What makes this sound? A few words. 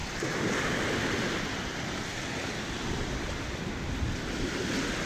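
ocean waves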